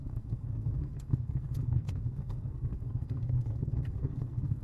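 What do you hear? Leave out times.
A fire burning: a steady low rumble with scattered sharp crackles and pops.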